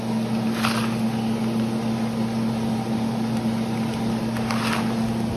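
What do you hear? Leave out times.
Steady electric hum of a running kitchen appliance motor, with a low tone and its overtones.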